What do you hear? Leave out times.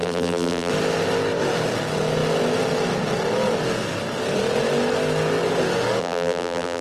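Several demolition-derby pickup truck engines revving hard over and over, their pitch rising and falling in repeated swells as the trucks push and spin against each other, with a few sharp knocks from hits.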